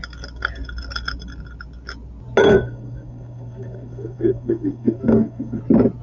Sound effects > Objects / House appliances
Glass Scratching Sounds
Scratching a tall fancy (not a wine glass) glass cup sounds 0:00 Scratching the glass with my nails 0:07 I put the glass on my wooden tv stand 0:08 I rub the glass against my wooden tv stand 0:13 I rub the glass against a vase on my tv stand 0:17 Scratching the glass with my nails 0:23 ending the recording (sounds like a camera shot?) Original
scratching-glass, scratchingglass, glass-scratching